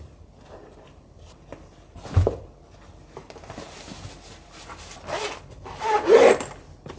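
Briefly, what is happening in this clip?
Handling sounds: a zipper drawn shut on a fabric insulated lunch bag.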